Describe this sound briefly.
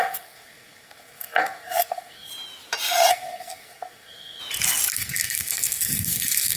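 Chef's knife slicing green onion and garlic cloves on a wooden cutting board.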